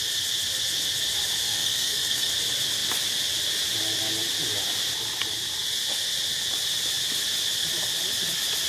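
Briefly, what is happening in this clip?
Steady high-pitched drone of forest insects chirring without a break, an unchanging background chorus.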